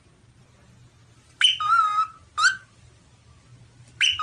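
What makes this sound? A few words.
cockatiel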